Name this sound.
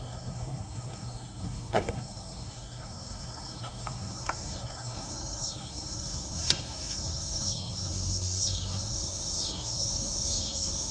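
insects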